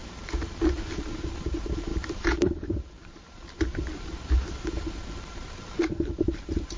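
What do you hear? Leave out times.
A craft knife cutting around the seam of a cardboard tube: a continuous rough scraping and rubbing.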